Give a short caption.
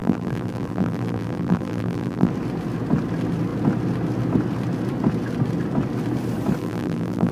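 Raindrops hitting a car's windshield and roof in many quick, irregular ticks, heard from inside the cabin over the steady low hum of the engine and tyres on a wet road.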